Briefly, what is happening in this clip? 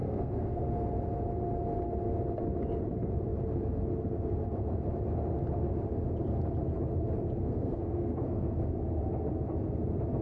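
Sotetsu 9000 series electric train running at speed, heard on board.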